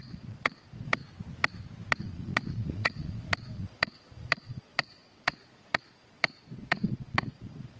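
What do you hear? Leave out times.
Hatchet head knocking on the top of a wooden stake, driving it into hard dry earth.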